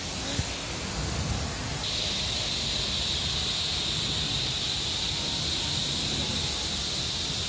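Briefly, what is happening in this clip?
High-pressure car wash wand spraying water onto a car, a steady hiss of spray.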